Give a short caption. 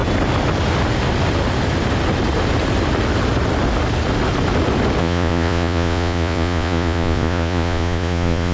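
A 2000 Cessna 172SP's four-cylinder Lycoming engine and propeller running steadily, heard as a constant low drone inside the cabin.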